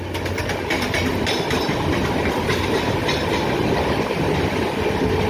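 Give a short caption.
Moving passenger train coach heard from its doorway.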